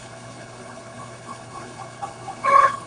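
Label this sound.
cat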